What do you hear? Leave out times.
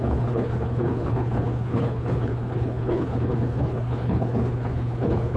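Washing machine running: a steady low hum with irregular knocks and thuds from the turning drum and its load.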